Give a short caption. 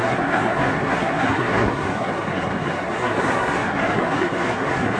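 A boat under way, its engine running steadily, with wind on the microphone.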